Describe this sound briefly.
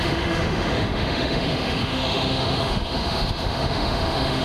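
Racing moped engines at high revs, heard from on board, the pitch climbing and dropping repeatedly as the riders accelerate, shift and ease off for the bends.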